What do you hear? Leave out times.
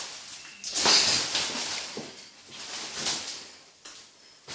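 Fabric cat tunnel rustling and scraping on the floor as Ocicat kittens run through it and pounce on it. Irregular rustles.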